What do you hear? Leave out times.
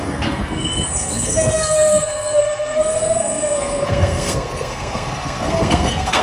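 Iveco side-loader garbage truck's diesel engine running while its automated arm lifts, tips and lowers wheelie bins: a hydraulic whine that rises and falls as the arm moves, with a few sharp knocks and brief high squeals from the mechanism.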